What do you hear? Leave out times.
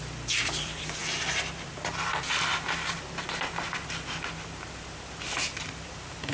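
A square sheet of origami paper rustling and crinkling as hands slide it across a tabletop, fold it in half and press the crease. The rustles come in short, irregular bursts.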